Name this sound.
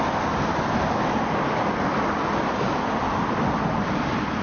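vehicle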